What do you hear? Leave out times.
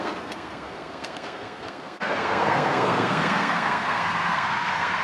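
A steam locomotive working hard and drawing away, its rapid exhaust beats fading.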